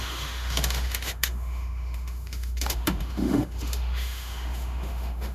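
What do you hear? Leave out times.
Small clicks and rustling as a GPS unit is handled and fitted onto a suction-cup dashboard mount in a truck cab, over a steady low hum.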